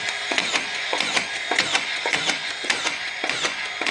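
DeWalt DCF620 18V brushless collated drywall screwdriver running steadily and driving screws one after another through drywall into timber. A sharp click from the collated screw strip comes with each screw, a little under two a second.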